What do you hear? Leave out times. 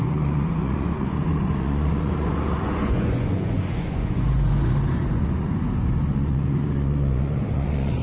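Street traffic.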